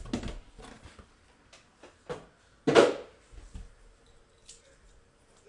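A metal card briefcase being handled and turned on a mat: several knocks and scrapes, the loudest about three seconds in.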